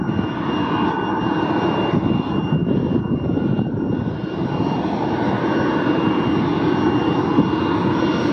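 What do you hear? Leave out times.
Sikorsky S-64 Skycrane helicopter running on the ground: a steady rushing engine and rotor noise with a high turbine whine.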